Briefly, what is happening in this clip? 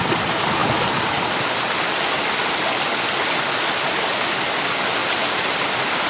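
Steady rush of high floodwater pouring over a river weir, an even roar of whitewater.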